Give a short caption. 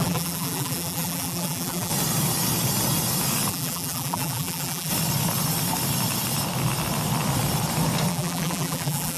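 Miniature railway train running along the track, a steady rumble with hiss.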